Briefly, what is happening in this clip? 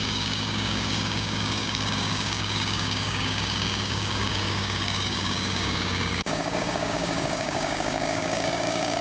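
Antique farm tractor engines working under load pulling a weight sled, heard in several cut-together stretches.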